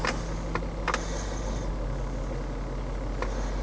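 BMW X5 4.6is V8 idling steadily, heard from inside the cabin as a low hum. A few light clicks come over it.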